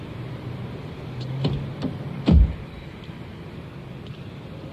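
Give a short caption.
Engine of a red open-top car running loudly, its note rising and falling as it drives.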